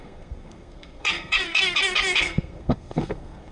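Cuban Amazon parrot giving a rapid run of about seven harsh squawks in just over a second, then a few sharp clicks.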